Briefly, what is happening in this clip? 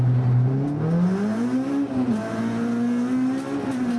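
Honda Civic Type R's four-cylinder engine heard from inside the cabin during a hillclimb run.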